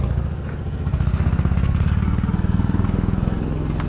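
An engine running, a low pulsing hum that gets a little louder about a second in.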